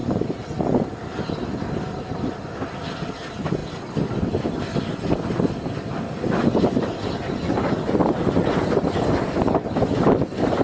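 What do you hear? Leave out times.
Steam-hauled train running and gathering speed, heard from just behind the locomotive's tender.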